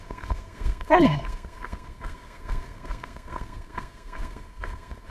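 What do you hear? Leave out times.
Footsteps on a gravel path, a steady run of short steps, over a low rumble of wind on the microphone.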